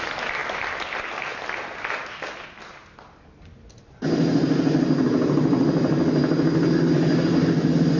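Audience applause dying away over about four seconds. Then, about four and a half seconds in, a loud, steady droning sound cuts in suddenly and holds.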